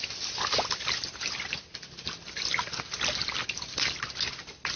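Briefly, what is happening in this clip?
Hands sloshing and splashing in shallow muddy water while groping for fish, in irregular bursts of splashes and trickles.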